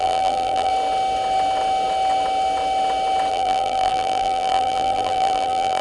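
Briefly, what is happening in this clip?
Metal lathe running steadily, spinning the ER32 flange-mounted collet chuck, with a constant whine and a few faint ticks.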